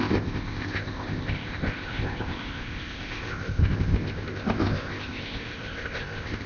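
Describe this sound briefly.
Mountain bike descending a dirt forest singletrack: a steady rush of wind on the microphone, with tyres rolling on the dirt and the bike rattling over the bumps.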